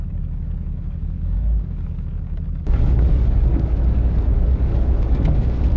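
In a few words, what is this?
car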